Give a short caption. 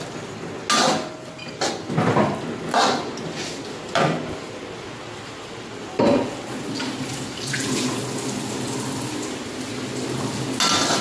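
Metal spatula knocking and scraping against a wok while stirring noodles.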